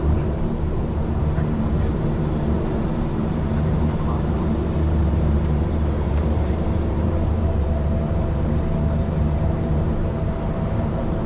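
Garrett TPE331 turboprop engines of a BAe Jetstream 32 running steadily, heard inside the cockpit as a loud, even low hum with several steady tones over it. A higher steady tone grows stronger about two-thirds of the way through.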